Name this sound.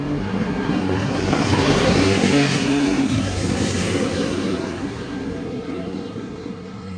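go-kart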